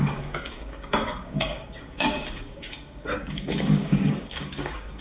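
Spoons and dishes clinking during a meal, a series of short sharp clicks, with a few brief low vocal sounds in between.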